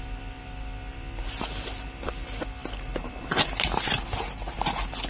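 A cardboard product box being handled and opened: faint rustling and scraping with scattered sharp clicks, starting about a second in, the loudest a few quick clicks around three and a half seconds in.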